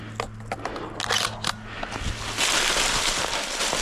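Shotgun shells being pushed into the gun's magazine: a run of sharp metallic clicks during the first two seconds. Then footsteps crunching and rustling through dry fallen leaves, with a louder crunch near the end.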